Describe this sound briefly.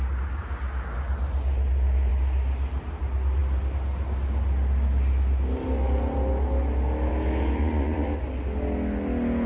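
Norfolk Southern locomotive air horn sounding a long blast, a short blast and another long blast over the heavy low rumble of the train.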